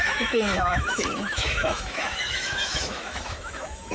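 A woman laughing in several high, warbling bursts during the first two seconds, fading after that.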